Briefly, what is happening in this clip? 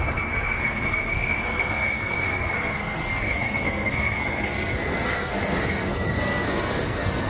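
Boeing 747-2G4B (VC-25A) on landing approach, its four General Electric CF6 turbofans running with a steady low rumble under a high whine.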